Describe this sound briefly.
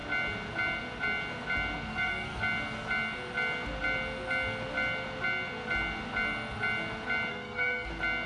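Japanese railroad crossing alarm ringing its steady "kan-kan" in even, rapid strokes, with a high-speed bullet train passing and a low rhythmic rumble underneath.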